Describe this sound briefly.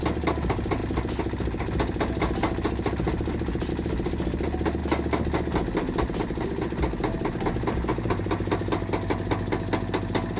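Power hammer forging a red-hot bar, striking in rapid, regular blows over the steady running of its motor.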